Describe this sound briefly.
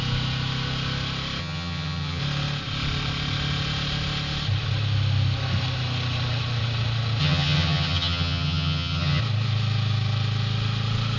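Yamaha R3's 321 cc parallel-twin engine running while riding.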